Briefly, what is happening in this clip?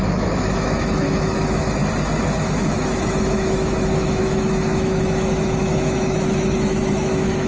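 Diesel engine of a 2015 DAF LF220 sweeper truck running as the truck drives up and comes close, growing gradually louder. A steady whine sits over the engine.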